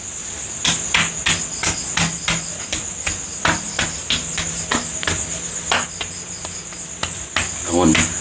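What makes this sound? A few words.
hand slap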